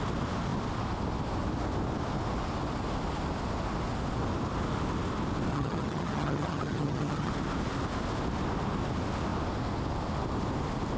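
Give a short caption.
Steady road and wind noise of a car driving at speed, with tyre rumble and air rushing past.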